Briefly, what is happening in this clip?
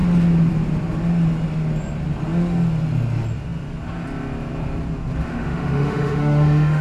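A touring race car's engine heard from inside the cockpit at racing speed. The revs climb, drop with each gear change and fall away on braking downshifts, over road and wind noise.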